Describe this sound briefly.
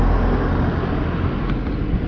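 A small van overtaking close by.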